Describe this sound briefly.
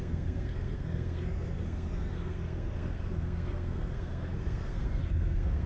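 A compact farm tractor's engine idling steadily while the tractor stands still with its rotary tiller attached. Faint bird chirps come and go over it.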